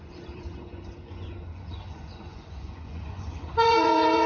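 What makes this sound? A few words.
diesel train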